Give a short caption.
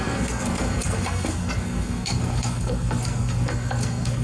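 Hydraulic bottle-jack press forcing a rifling button rod down through an airgun barrel blank.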